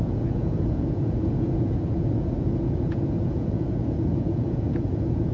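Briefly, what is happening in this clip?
Steady cabin drone of a Boeing 737-800 airliner in flight: the CFM56 jet engines and rushing airflow heard from a seat inside the cabin, an even deep rumble with a constant hum running through it.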